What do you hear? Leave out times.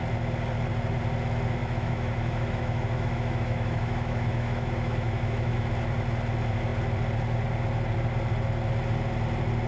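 Cessna 172's piston engine and propeller droning steadily in level cruise flight, heard from outside the cabin with steady wind rush over the camera.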